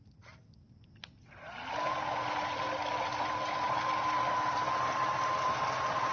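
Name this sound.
snow blower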